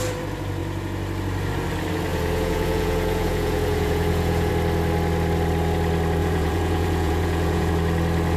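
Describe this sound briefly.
2011 Toyota Corolla inline-four petrol engine starting.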